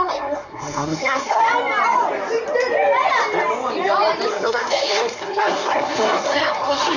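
Several children's voices talking over one another, an indistinct chatter with no clear words.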